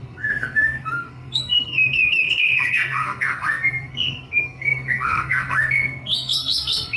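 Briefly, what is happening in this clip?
White-rumped shama singing.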